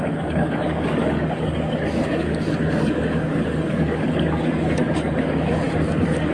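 Small engine running steadily at a constant speed, a low hum with a throb that pulses a couple of times a second.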